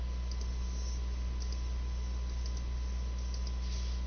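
Computer mouse clicking in close pairs, about once a second, as anchor points are placed, over a steady low hum.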